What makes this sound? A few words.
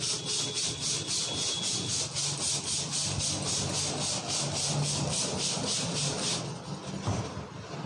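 head massage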